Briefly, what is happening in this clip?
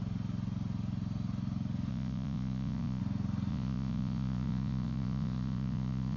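Wheel Horse garden tractor's engine running steadily under load as it pulls a single-furrow plough through garden soil.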